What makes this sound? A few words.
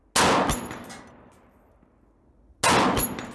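rifle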